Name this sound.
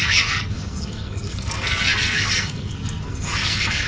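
fishing reel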